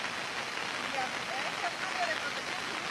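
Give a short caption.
Steady hiss of rain and running water. Faint, indistinct voices come and go underneath.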